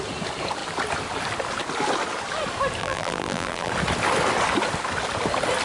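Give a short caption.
Lakeshore ambience.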